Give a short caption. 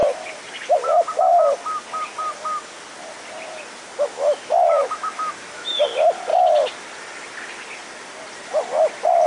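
Spotted dove cooing.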